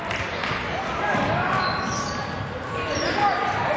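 Basketball being dribbled on a hardwood gym floor, repeated sharp bounces echoing in a large hall over the voices of players and onlookers.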